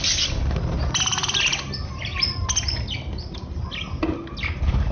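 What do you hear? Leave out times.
A flock of budgerigars chirping and chattering, a steady run of short, high, irregular calls from many birds at once, with occasional low thumps.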